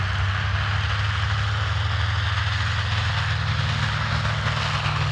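North American B-25 Mitchell's two Wright R-2600 radial engines running at high power with propeller noise, a loud, steady low drone, as the bomber accelerates along the runway on its takeoff run.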